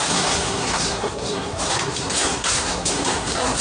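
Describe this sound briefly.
Young racing pigeons cooing in their loft: a few short, low coos now and then, with scattered soft clicks.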